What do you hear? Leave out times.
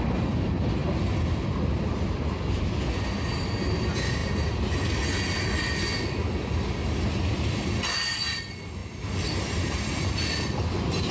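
Long freight train rolling past: a steady rumble of wheels and cars on the rails.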